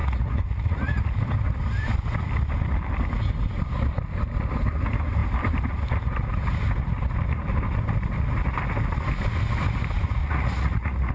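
Roller coaster ride heard from a microphone on the moving car: wind buffeting the microphone over a steady, deep rumble from the train running on its steel track.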